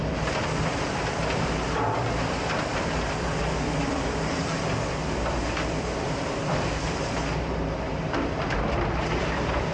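Steady loud rushing noise with a low hum from a commercial dish machine and running water, with a few light knocks of plastic trays being set in a rack.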